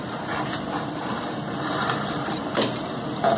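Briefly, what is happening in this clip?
Handling knocks and clicks of a Colerson tabletop radio's cabinet as it is gripped and turned around on a table.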